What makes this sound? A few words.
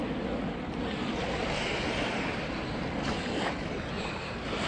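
lake waves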